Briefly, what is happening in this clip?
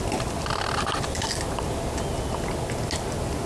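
A big dog and a puppy play-fighting on concrete.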